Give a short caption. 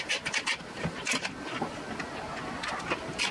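Cordless impact driver driving screws into plywood in several short bursts of rapid clicking.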